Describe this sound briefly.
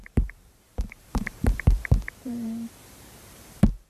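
Fingers tapping keys on a phone's touchscreen keyboard, each tap with a short key-click, in quick runs of several keys as words are typed.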